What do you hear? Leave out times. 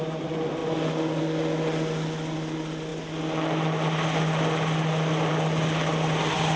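Piasecki X-49A compound helicopter running and flying.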